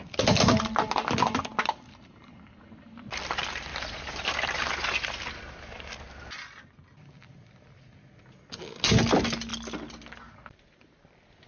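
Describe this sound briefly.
Car tyre rolling over and crushing things laid on the road, cheese puffs and green peppers among them.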